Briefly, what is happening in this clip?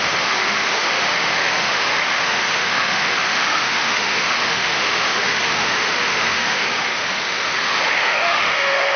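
O-gauge model trains running on three-rail track: a steady rolling rattle of wheels on the rails.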